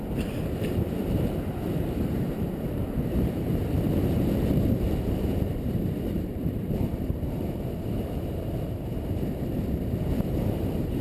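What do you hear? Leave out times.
Wind buffeting the microphone of a camera riding on a fast road-bike descent: a loud, low, rumbling rush that swells and eases.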